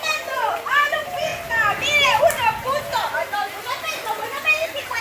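Overlapping voices of people, children among them, chattering and calling out while playing in and around a swimming pool.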